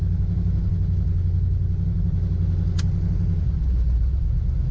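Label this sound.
car engine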